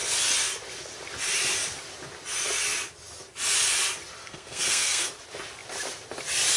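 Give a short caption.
A person blowing up an inflatable swim tube by mouth.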